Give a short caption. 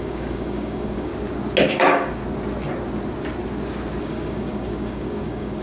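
Metal grooming tools clicking and clinking.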